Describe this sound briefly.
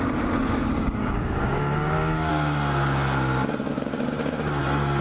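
Dirt bike engine running under way on the road.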